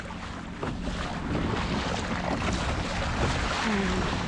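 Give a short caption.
Pedal-driven kayak moving through choppy sea: water rushing and splashing along the hull, with wind on the microphone.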